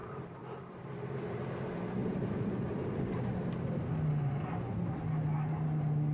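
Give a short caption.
Turbocharged 2002 Hyundai Tiburon's 2.0-litre four-cylinder engine pulling hard, heard from inside the cabin.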